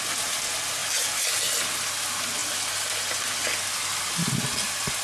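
Chopped bacon and onions sizzling steadily in a frying pan with clarified butter. A couple of short paper rustles come from a baking-powder packet being opened.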